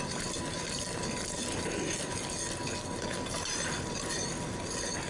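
Metal spoon stirring a boiling butter-and-sugar mixture in a stainless steel saucepan, with a few faint clinks against the pot, the loudest about three and a half seconds in.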